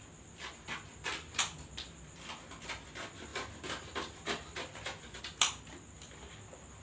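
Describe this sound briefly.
Hands handling and rustling fresh leaves, with a few sharp clicks and snaps.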